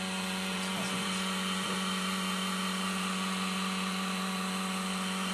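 Electric vacuum pump running with a steady, even hum, holding vacuum on a bagged carbon fibre layup during resin infusion.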